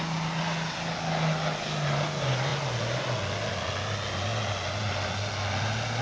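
Heavy super stock diesel pulling tractor engine running flat out under load while dragging the sled. Its pitch drops about halfway through as the engine is pulled down by the sled, then holds lower.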